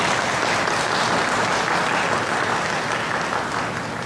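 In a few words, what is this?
applause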